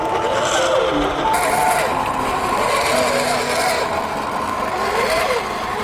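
Scale RC Toyota Hilux crawler's electric motor and gear train whining as it creeps over rough ground. The pitch of the whine rises and falls with the throttle.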